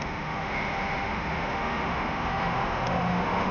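Car driving at a steady pace, with a continuous low engine hum and road noise. A few faint clicks sound over it.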